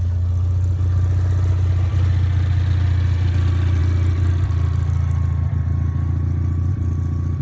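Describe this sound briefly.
Honda TN-V kei truck's 360cc two-cylinder engine idling steadily. A few sharp knocks sound over it.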